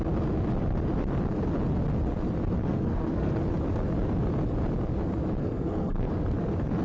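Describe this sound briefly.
Steady wind buffeting the microphone of a camera mounted on a moving road bike, a loud, even rumble that is heaviest in the low end.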